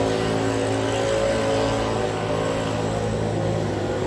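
Cologne Stadtbahn light-rail train moving slowly alongside the platform, its electric drive giving a steady hum of several level tones.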